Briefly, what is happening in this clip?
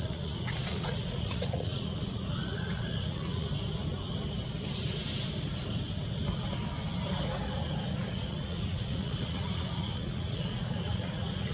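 Insects shrilling steadily in the surrounding vegetation.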